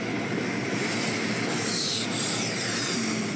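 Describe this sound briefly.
Automatic car wash machinery running.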